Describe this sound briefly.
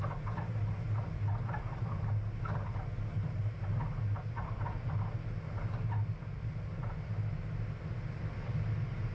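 Vehicle driving along a stony dirt road: a steady low engine hum with frequent small irregular clicks and rattles as it bumps over the gravel.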